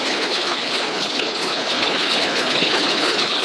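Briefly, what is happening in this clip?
Sapal BB chocolate-bar wrapping machine running at a steady pace: a continuous, bright mechanical clatter with no break.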